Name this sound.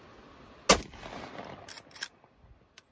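rifle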